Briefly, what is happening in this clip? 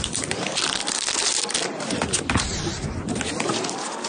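Foil wrapper of a Pokémon trading card booster pack being torn open and crinkled by hand.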